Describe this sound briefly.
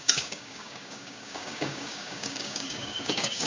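Sunpack WK04CA-MP automatic banding machine running on a toothpaste box line: irregular mechanical clicks and clatter as it bands boxes.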